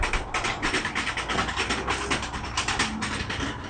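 Rapid, irregular mechanical clicking, several clicks a second, over a low steady rumble.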